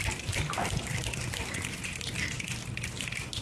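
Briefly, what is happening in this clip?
Scattered clapping from a small audience.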